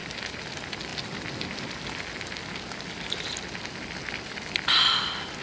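Pasta frying in oil in a pan: a steady sizzle with fine crackles, and a brief louder hiss about four and a half seconds in.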